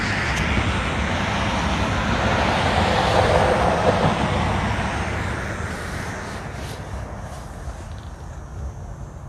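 A passing vehicle heard outdoors: an even rush of noise that swells to a peak about three and a half seconds in and then fades, over a steady low background rumble.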